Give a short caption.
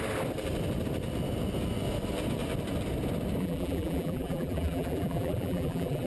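Dirt bike engine running at speed over a rough, rumbling wash of wind noise.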